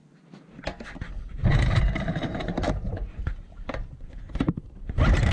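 Irregular knocks, scrapes and rumbling from the white plastic cover of a 4 hp Sears outboard being handled and rubbed right against the microphone, starting about half a second in.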